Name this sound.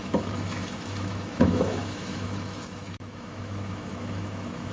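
frying pan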